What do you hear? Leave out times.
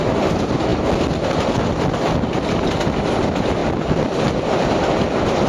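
Vintage Lo-V subway car running along elevated track: a steady rumble with the wheels clattering on the rails, heard from an open car window as the train comes into a station.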